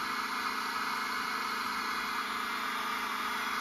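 FlashForge Adventurer 5M 3D printer running with a steady hum and hiss while it purges freshly loaded flexible PLA filament through the heated nozzle.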